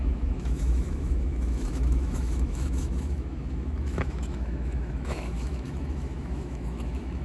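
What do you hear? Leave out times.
Steady low rumble of a car engine idling.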